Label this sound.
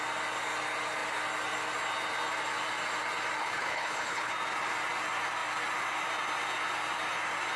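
heat gun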